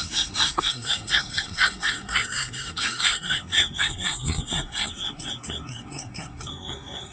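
A rapid series of high-pitched chirps, about four or five a second, each rising and falling in pitch, ending in a briefly held note near the end.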